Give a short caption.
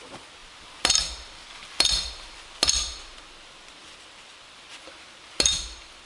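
Axe work at a wooden chopping block: irregular chopping strikes and split pieces of firewood knocking and clattering together.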